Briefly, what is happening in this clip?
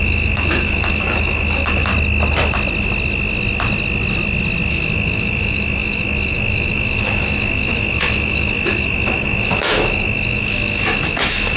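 Crickets trilling in one steady high unbroken note: night-time ambience. A few sharp clicks and knocks stand out.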